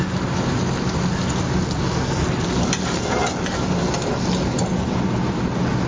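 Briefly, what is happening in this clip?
Vindaloo sauce boiling and sizzling in a stainless steel pan on a gas burner as shrimp are put in and stirred, with scattered fine crackles, over a steady low hum.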